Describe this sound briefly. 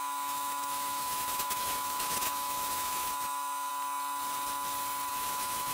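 Wood lathe running steadily with a hum and high whine from its motor, and a faint hiss as abrasive paper is held against the spinning ash finial.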